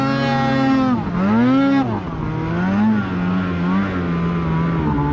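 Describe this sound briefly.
Polaris RMK 850 snowmobile's two-stroke twin engine running at high revs in deep powder, its pitch dipping and recovering again and again as the throttle is worked.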